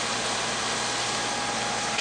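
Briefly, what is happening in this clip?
Fire engine's diesel engine running steadily at pumping speed, a constant drone with a held tone, while it supplies hose lines.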